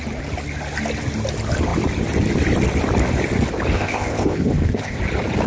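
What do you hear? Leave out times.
Small wind-driven waves lapping and washing over a pebble and stone shore, with wind on the microphone.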